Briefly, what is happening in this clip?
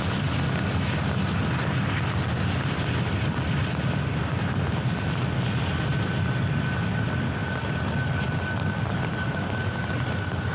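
Several diesel freight locomotives working slowly up a mountain grade: a steady low engine rumble under an even hiss, with a steady high whine through most of it.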